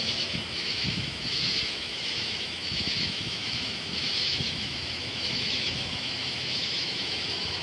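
A night chorus of insects, a high pulsing buzz that swells about once a second, over a steady low background rumble.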